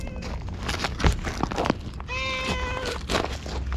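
Talkative tabby-and-white stray cat meowing twice: a short meow at the start and a longer, level meow a little after two seconds in. Scattered crunches of gravel underfoot come between the meows.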